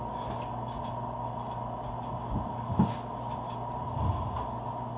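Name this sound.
paper wrapper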